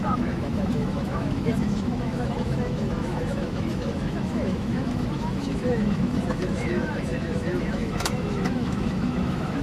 Dentro do avião no aeroporto Galeão no Rio de Janeiro, aguardando o vôo para Fortaleza.